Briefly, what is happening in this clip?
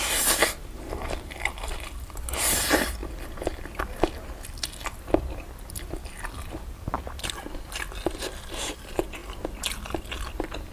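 Close-miked eating of instant noodles.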